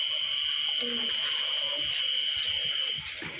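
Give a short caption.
Night insects chirring.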